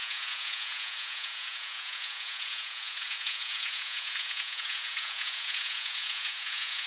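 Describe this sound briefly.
Battered duck pieces deep-frying in a wok of hot oil: a steady sizzle with scattered pops and crackles.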